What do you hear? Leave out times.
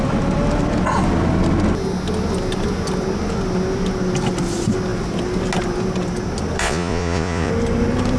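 A 2002 GMC Sonoma ZR2 pickup's 4.3-litre V6 running over a rough gravel and dirt trail, heard from inside the cab. The engine note rises and eases off with the terrain. Frequent sharp knocks and rattles come from the truck jolting over bumps and loose stones.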